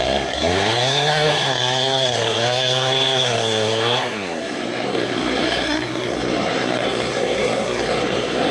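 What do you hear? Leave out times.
Stihl MS 391 two-stroke chainsaw idling.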